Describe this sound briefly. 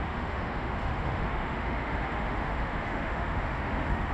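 City street traffic heard from a moving bicycle.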